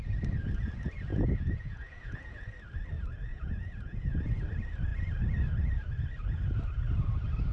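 Wind rumbling on the microphone over a moving boat on the water, with a thin high whine that wavers up and down several times a second and fades out near the end.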